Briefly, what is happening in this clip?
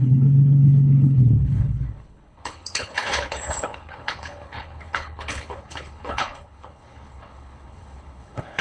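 A Nissan 350Z's V6 engine running steadily.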